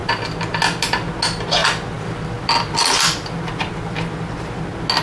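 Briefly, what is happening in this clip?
Scattered metallic clinks and taps in short clusters from bolts and hand tools being handled against the cast-iron disc brake housing of a Farmall Super M as a housing bolt is started by hand. A faint steady low hum runs underneath.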